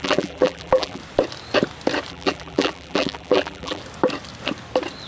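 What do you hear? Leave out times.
Wooden pestle pounding a wet sauce paste in a wooden mortar.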